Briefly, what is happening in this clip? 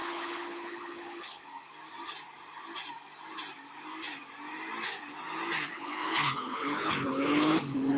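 A car doing a burnout: the engine is held at high revs.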